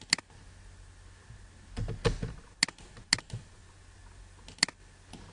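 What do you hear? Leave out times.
Computer mouse and keyboard clicks.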